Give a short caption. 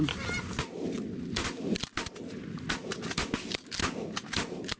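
A flock of Canada geese honking as they come in low over the decoys.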